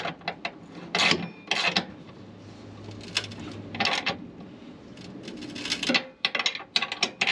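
Hand ratchet wrench clicking in short bursts of strokes, with some metal scraping, as a 3/4-inch nut on a hitch mounting bolt is tightened.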